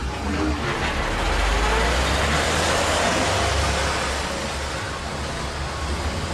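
Heavy truck driving past with a low engine rumble that swells to its loudest about two seconds in, then eases off.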